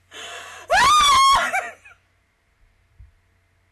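A woman gasps sharply, then lets out a loud, high-pitched squeal that rises, holds for about half a second and trails off, an emotional reaction.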